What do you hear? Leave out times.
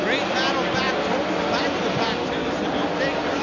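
Several 410 sprint cars' methanol V8 engines running steadily around a dirt oval, heard from trackside, with voices mixed in.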